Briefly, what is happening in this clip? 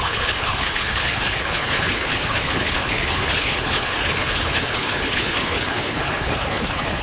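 Kingtech K320 G4+ model turbojet running hard on a bicycle.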